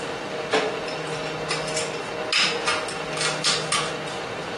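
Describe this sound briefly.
Plastic Transformers toy being handled and transformed: scattered sharp plastic clicks as its joints and parts are moved and pegged into place.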